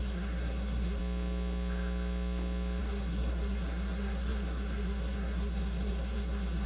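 Steady electrical mains hum from the microphone and sound system: a low, unchanging buzz with a stack of evenly spaced overtones.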